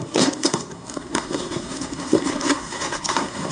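Hands handling and picking at the tape on a small cardboard shipping package: irregular crinkling, tearing and sharp clicks, the loudest a little under half a second in.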